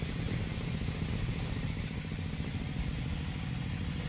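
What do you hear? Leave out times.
Band sawmill running and its vertical band blade cutting lengthwise through a large log.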